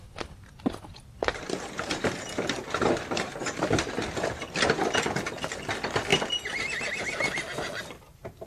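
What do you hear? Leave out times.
Horse-drawn cab.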